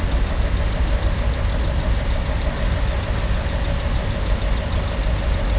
Rheinufer, Riehl, Köln - dredge at work
Köln, Rheinufer, river Rhine, dredge at work
(Sony PCM D50, OKM2)